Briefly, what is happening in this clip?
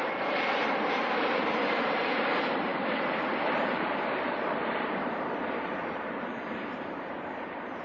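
Airbus Beluga's jet engines running in flight, a steady rushing roar with a high whine.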